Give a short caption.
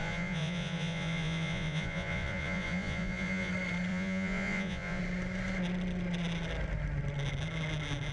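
Vehicle engine heard onboard during a racetrack lap, running at fairly steady revs.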